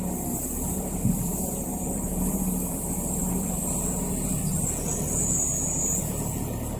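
Scania 6x6 timber truck's diesel engine running steadily while it powers the truck's hydraulic loading crane lifting logs aboard, with a single knock about half a second in.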